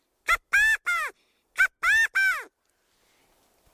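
Handmade California (valley) quail call with a rubber-band reed, blown in the three-note 'Chi-ca-go' cadence twice. Each call is a short sharp note followed by two longer notes that rise and fall in pitch.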